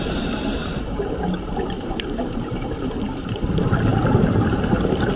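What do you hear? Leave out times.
Scuba diver breathing through a regulator underwater.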